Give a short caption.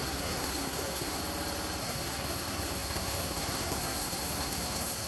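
A large belt-driven sawmill band saw runs steadily while a long mahogany slab is fed along its table.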